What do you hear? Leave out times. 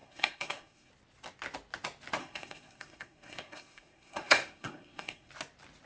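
A tarot deck being shuffled by hand.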